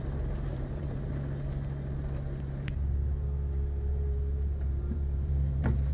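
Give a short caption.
Kubota KX057-5 mini excavator's diesel engine running steadily, with higher tones that come and go over the engine note and a few sharp knocks and clunks.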